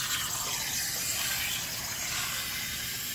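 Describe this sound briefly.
Compressed air at 10 psi hissing and bubbling out of a marine engine heat exchanger held underwater in a tub, with water sloshing and splashing.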